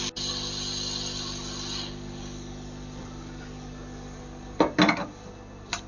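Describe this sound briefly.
Hot air rework station blowing on a laptop motherboard to desolder a component with tweezers: a steady airflow hiss over a fan hum.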